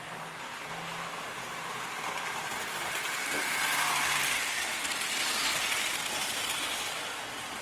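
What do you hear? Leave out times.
Model train running round the layout.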